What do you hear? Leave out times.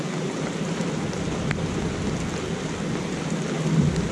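Thunder rolling over steady rain: two long low rumbles.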